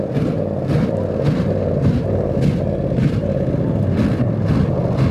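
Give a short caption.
Classic Buick V8 engine running hard through a flamethrower exhaust.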